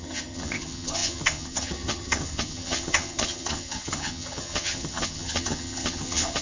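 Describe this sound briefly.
Minced garlic and bird's eye chilies sizzling in hot oil in a nonstick wok, with a spatula stirring and scraping in many small clicks.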